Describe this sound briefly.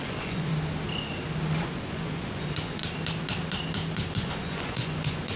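A hammer tapping metal tent stakes into the ground.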